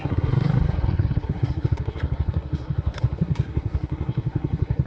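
Small engine running with a rapid, even beat, briefly louder near the start, with a few light ticks over it.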